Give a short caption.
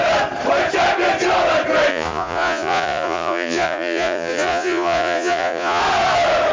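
A group of men chanting and singing together in unison, loud and continuous.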